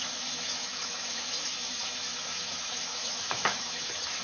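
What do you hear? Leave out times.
Tap running into a sink in a steady stream.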